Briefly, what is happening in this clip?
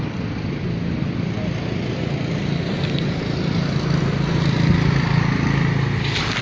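Steady low hum of a running engine over outdoor background noise.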